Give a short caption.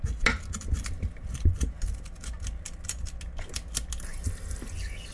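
Kitchen knife scraping the scales off a red sea bream on a wooden cutting board: a quick run of scratchy clicks.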